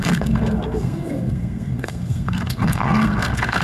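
Scattered light clicks and knocks of plastic toy train pieces being handled as Trackmaster coaches are coupled to the engine on plastic track, with a denser scraping, rattling patch near the end.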